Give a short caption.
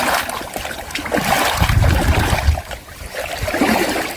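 Water sloshing and splashing in irregular surges as a wader moves in deep muddy water and lifts a hand scoop net, water streaming out through the mesh.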